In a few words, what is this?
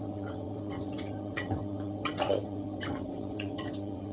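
fork and bowl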